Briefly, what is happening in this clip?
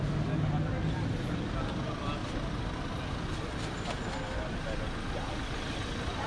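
City street traffic with a heavy vehicle passing close by.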